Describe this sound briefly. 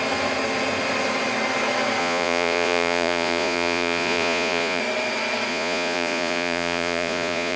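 Multirotor hexacopter hovering: its motors and propellers make a steady buzzing whine whose pitch wavers slightly as the motors adjust.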